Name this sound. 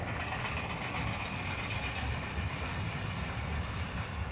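freight train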